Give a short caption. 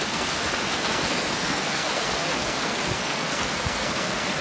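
Mountain stream rushing and splashing over rocks in a steady, even rush of water.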